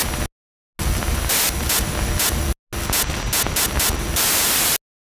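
Loud television static hiss in three bursts, broken by dead silence about half a second in and briefly near three seconds, with a thin high whine in it; it cuts off abruptly about five seconds in.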